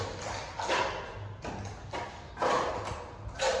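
Steel trowel spreading wall putty over plastered masonry, a series of short scraping strokes about one every half second to second.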